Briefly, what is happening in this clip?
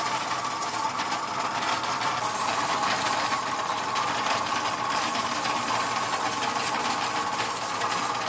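Compressed-air spray gun with a red fluid canister hissing steadily as it blasts washing fluid over transmission parts, with a steady mechanical hum underneath.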